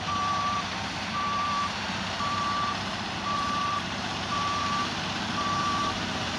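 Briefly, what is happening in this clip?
Diesel farm tractors running steadily while muck spreading.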